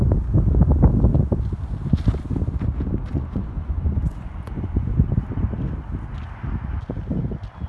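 Wind buffeting the microphone in gusts, a loud low rumble that is heaviest in the first couple of seconds and then eases. Scattered light clicks and scuffs sound over it.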